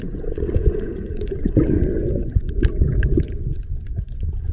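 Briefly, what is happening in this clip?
Muffled underwater sound picked up by a submerged camera: a low, rumbling wash of moving water that swells and eases, with faint steady high tones above it.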